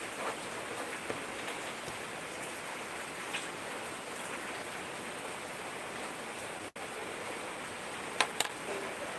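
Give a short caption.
Sharp clicks and taps from a Boat Signal Gold ballpoint pen and its metal cap being handled on a tabletop.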